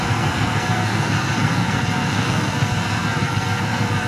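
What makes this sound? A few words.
truck engine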